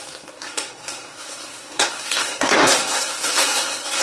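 A garment in its plastic bag being handled: irregular crinkling and rustling with a sharp click about two seconds in, loudest just under three seconds in.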